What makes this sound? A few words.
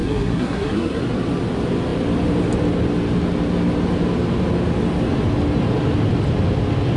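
car wash dryer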